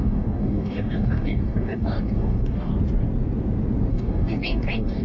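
Car driving, its road and engine noise heard inside the cabin as a steady low rumble, with snatches of voices over it.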